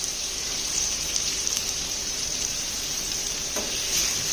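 Chicken masala sizzling steadily with faint crackles on a tawa griddle, the flame just turned off.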